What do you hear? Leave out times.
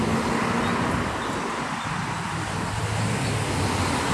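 City street traffic: cars passing.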